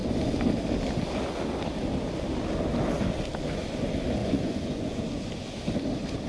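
Dog sled gliding along a snowy trail: a steady rushing noise of the runners over snow, with wind on the microphone.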